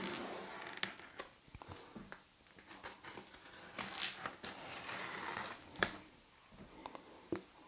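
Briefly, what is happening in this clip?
A large cardboard box being opened: tape on the carton slit and torn, with cardboard scraping in two longer stretches and a few sharp knocks as the box is handled.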